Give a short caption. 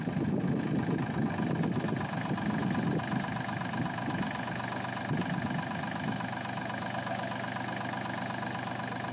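Perkins four-cylinder diesel engine of a 1997 Sellick TM755 rough-terrain forklift idling steadily.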